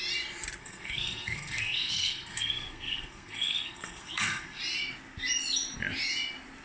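Caged songbirds chirping and singing in a quick, continuous run of short notes that rise and fall in pitch, with one sharp click about four seconds in.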